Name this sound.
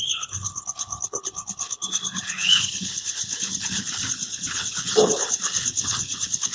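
cricket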